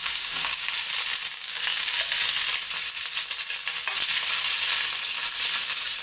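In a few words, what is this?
frying food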